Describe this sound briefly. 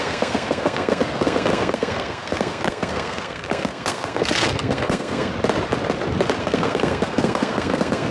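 Fireworks going off at close range: a dense crackle of firecrackers and sharp bangs.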